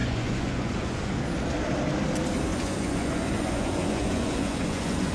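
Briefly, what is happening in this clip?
BMW i3 electric car moving off slowly across wet asphalt with almost no motor sound: a steady hiss of tyres on the wet surface, blended with traffic noise around it.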